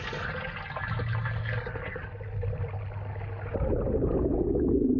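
Water rushing and pouring into a plastic cat-litter-box fish trap as it is pushed under, heard from a GoPro mounted inside the box. The rush becomes more muffled as the box goes under, and it grows louder and deeper for the last second and a half.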